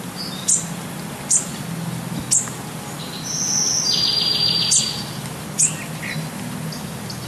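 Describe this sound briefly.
Birds singing.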